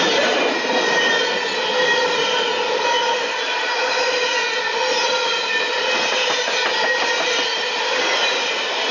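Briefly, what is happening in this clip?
Coal train's freight cars rolling past a grade crossing, their wheels clattering steadily over the rails. Over the clatter runs a steady high metallic ringing.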